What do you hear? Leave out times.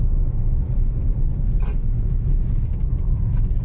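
Car driving along a paved road, heard from inside the cabin: a steady low rumble of engine and tyre noise with a faint engine hum.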